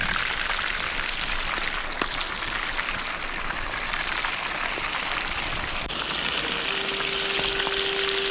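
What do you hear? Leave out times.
Hot frying oil sizzling and crackling with many fine spatters as food goes in, a sign the oil is hot enough to fry.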